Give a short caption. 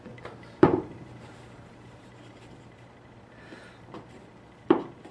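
Irwin Quick-Grip bar clamps being set and tightened on a glued-up pine assembly: irregular clicks and knocks from the clamps, with the wood scraping and sliding on the workbench.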